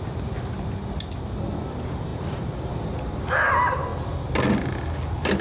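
Insects chirring steadily in the night background. A single sharp click comes about a second in, a short squeak about three and a half seconds in, and a few more clicks near the end.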